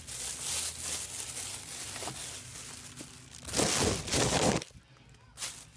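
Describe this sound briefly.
Paper mailer and plastic bag crinkling and rustling as a package is pulled open and its contents unwrapped by hand.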